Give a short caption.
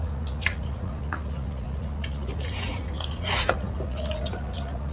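Close-miked wet eating sounds: lips smacking and sucking sauce off spicy chicken feet and fingers, with chewing, in scattered short wet clicks and smacks over a steady low hum.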